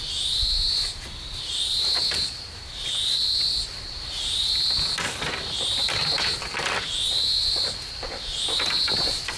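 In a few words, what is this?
bamboo poles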